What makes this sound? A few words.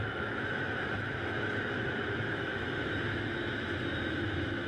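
car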